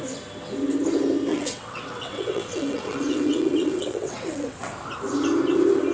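Pigeon cooing over and over, a run of low coos each about a second long, with faint higher bird chirps alongside.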